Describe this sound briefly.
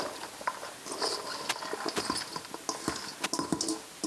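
Chopped raw vegetables (broccoli, carrots, corn, diced potato and cauliflower) pattering and tumbling from a mixing bowl into broth in a slow cooker, with scattered light clicks and a few sharper knocks as the bowl is tipped and scraped out by hand.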